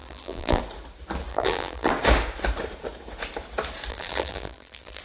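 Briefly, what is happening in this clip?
Foil trading-card packs crinkling and cardboard card boxes knocking against each other as they are handled and restacked on a table, in irregular bursts with quieter gaps.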